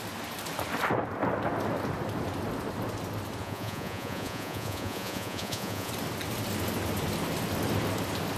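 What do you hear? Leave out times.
Heavy rain falling steadily during a thunderstorm.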